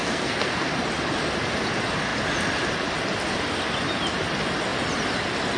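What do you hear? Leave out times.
Steady rushing of a shallow river flowing over rocks and riffles.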